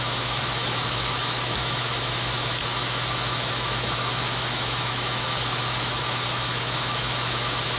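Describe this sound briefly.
Steady hiss with a low hum from the recording's own noise floor.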